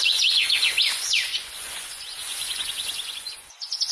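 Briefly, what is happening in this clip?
Songbird singing two long phrases of fast, repeated chirping notes.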